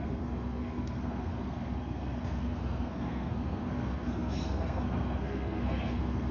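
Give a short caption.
Steady low rumble and hum of a large hall, with a few faint knocks from the longsword sparring.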